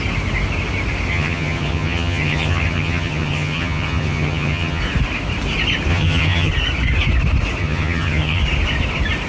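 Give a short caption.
A large flock of young broiler chicks peeping continuously, many overlapping high chirps.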